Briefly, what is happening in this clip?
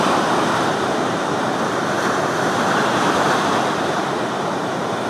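Ocean surf breaking on a reef.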